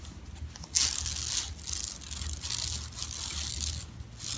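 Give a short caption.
Long fingernails scratching a printed shopping bag in dry, scratchy strokes.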